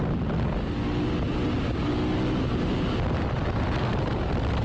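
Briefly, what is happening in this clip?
Four-stroke single-cylinder motocross bike engines running and revving at speed, with wind buffeting the microphone.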